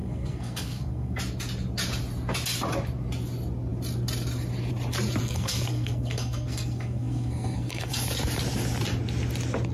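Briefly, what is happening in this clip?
Scattered light clicks and crinkles of a cat batting and pouncing on a piece of paper across a hardwood floor, over a steady low hum.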